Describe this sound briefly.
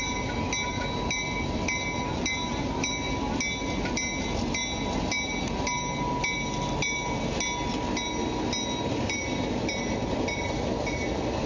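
An EMD GP9 diesel locomotive passes hauling a freight train, its engine running.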